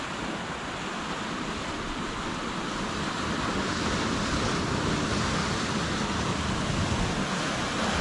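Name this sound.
ocean surf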